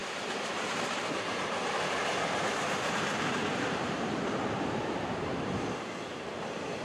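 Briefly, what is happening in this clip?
Railcars of a passing train rolling by on the track: a loud, steady clatter of steel wheels on rail that runs unbroken throughout.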